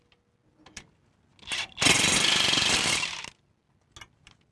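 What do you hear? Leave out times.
Cordless impact wrench running in bursts as it drives in the bolts of a chain-roll plate on a corn head's stalk roll. There are four bursts.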